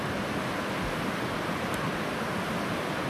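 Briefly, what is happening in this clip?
Steady rush of river water.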